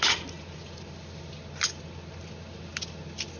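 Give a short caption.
Scattered light clicks and taps from Barbary doves moving about in a wire cage and straw nest, over a steady low hum.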